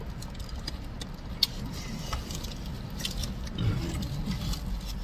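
Eating noises: scattered small clicks and crinkles, with one sharp click about one and a half seconds in, over a steady low rumble.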